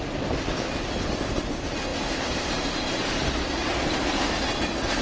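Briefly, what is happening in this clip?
Freight train cars, covered hoppers and tank cars, rolling past close by: a steady rumble of steel wheels on the rails with occasional clacks.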